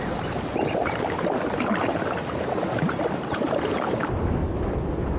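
Water splashing and churning with scattered droplet plops as a diving bird strikes the surface. About four seconds in, it gives way to a duller, steady rush.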